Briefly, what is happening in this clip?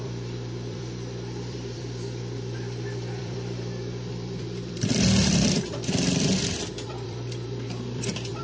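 Electric sewing machine with its motor humming steadily, running two short bursts of stitching.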